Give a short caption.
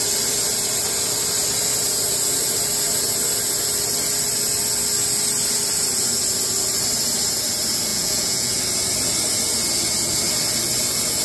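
Wood-Mizer LX250 portable band sawmill running steadily as its saw head travels along stacked horse chestnut cants.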